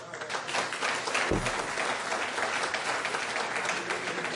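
Audience applauding, many hands clapping steadily, with a single low thump about one and a half seconds in.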